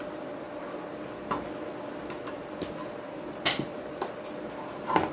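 Scattered small clicks and taps as the amplifier circuit board and its MOSFETs are handled on a workbench, with one sharper knock a little before three and a half seconds in, over a faint steady hum.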